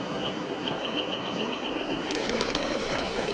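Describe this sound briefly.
Steady rush of a shallow river flowing over gravel, with a few sharp clicks and three short runs of rapid high-pitched ticking.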